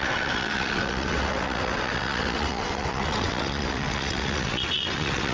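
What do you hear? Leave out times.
Steady road traffic at a busy multi-lane avenue intersection, with car engines and tyres passing close by one after another.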